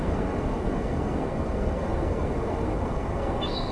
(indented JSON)
{
  "title": "Gleisdreieck park, Kreuzberg, Berlin - midnight, nightingale and trains",
  "date": "2016-05-27 00:05:00",
  "description": "Berlin, Park am Gleisdreieck, a nightingale surrounded by trains, midnight ambience\n(Sony PCM D50, Primo EM172 AB)",
  "latitude": "52.50",
  "longitude": "13.37",
  "altitude": "38",
  "timezone": "Europe/Berlin"
}